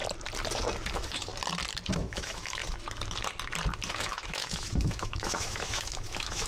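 Raw octopus being kneaded and rubbed by hand with plenty of salt, a continuous dense gritty crackling. This is the salt wash that scrubs the slime off the octopus before it is boiled.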